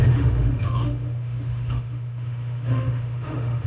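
Anime episode soundtrack playing quietly: a character's voice delivering a line in the first second, then fainter soundtrack sounds, over a steady low hum.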